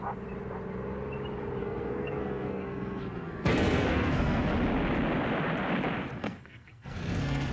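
A steady droning hum, then a sudden loud explosion about three and a half seconds in, an explosive charge detonating with a rumble that lasts about three seconds before dying away.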